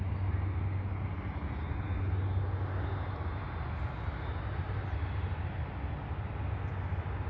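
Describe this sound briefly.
Jet airliner engines running steadily, a continuous low noise with a hiss over it and no separate events.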